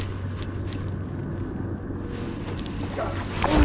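A bass swirls at a glide bait at the surface near the end, a sudden splash that swells quickly. Before it there is only a low steady hum and a few light clicks.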